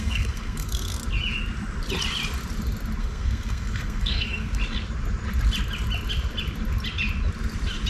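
Small birds chirping and calling on and off, over a steady low rumble.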